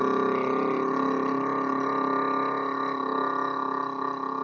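A man's voice holding a loud, steady 'prrr' trill on one pitch, buzzing like a truck with an open exhaust. It is a diction warm-up on one breath with the stomach held hard, sustained until the air runs out and cutting off at the end.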